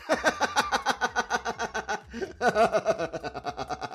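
A man laughing hard: a rapid, unbroken run of ha-ha-ha. It comes in two long stretches, with a short catch of breath just after two seconds in.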